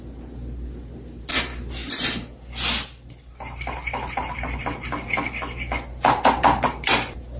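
Metal fork whisking beaten egg mixture in a ceramic bowl, ticking against the bowl about five times a second, with a few louder sharp clinks of metal cutlery on the bowl at the start and again near the end.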